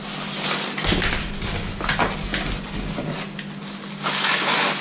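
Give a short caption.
Paper bag of wheat flour crinkling and rustling as it is handled, with scattered small knocks against the counter and a steel bowl.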